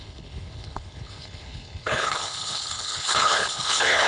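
Small nandhan fish sizzling in hot oil with onion and tomato masala in a clay pot, stirred with a spoon. The sizzling starts abruptly about two seconds in, after a quieter start with a single click.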